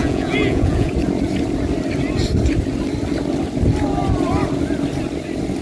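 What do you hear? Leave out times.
Steady droning rumble of wind buffeting the microphone and a crowd of voices, with scattered distant shouts.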